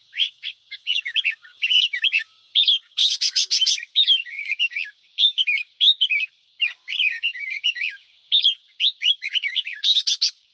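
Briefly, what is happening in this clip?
Red-whiskered bulbuls giving the harsh, agitated chattering 'ché' calls.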